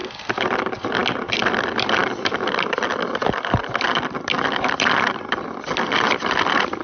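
Rustling and rubbing of a phone's microphone being handled up close, with many small clicks and knocks as a toddler touches the phone and plastic toy pieces.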